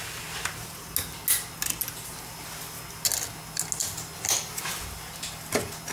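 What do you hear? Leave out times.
A plastic pry tool clicking and tapping against a smartphone's metal-shielded motherboard and frame as the board is pried loose and lifted out: a scattering of small, sharp clicks, two of them louder.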